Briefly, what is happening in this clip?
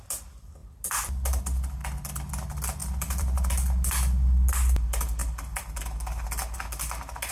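Fast typing on a Razer Blade laptop keyboard.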